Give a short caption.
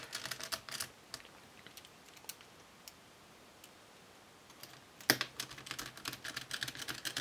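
Small Phillips PH0 precision screwdriver turning a laptop's heatsink screws down, a patter of light clicks in spells with quiet pauses between as it moves from screw to screw.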